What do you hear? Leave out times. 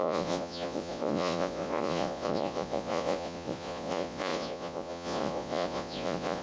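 Irregular scratching, rustling and small clicks of fingers pushing a dashcam cable into the edge of a car's headliner and plastic roof trim.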